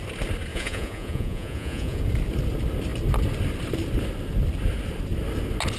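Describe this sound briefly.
Marin mountain bike riding fast over a dirt singletrack: wind rumbling on the microphone.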